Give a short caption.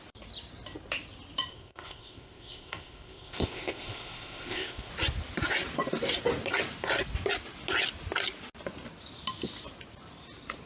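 Metal fork and wire potato masher clinking and scraping against a glass bowl as boiled potatoes are mashed and mixed with shredded chicken.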